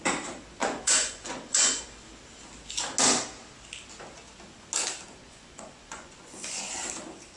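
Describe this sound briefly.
Hands handling a new white plastic Epson EcoTank L3156 printer while unpacking it: irregular clicks and knocks of its lid and panels with short rustles as the blue protective tape is peeled off.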